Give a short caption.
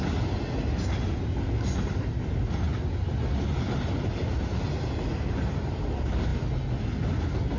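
Double-stack intermodal freight cars rolling past at close range: a steady, loud rumble with the wheels clacking over the rails.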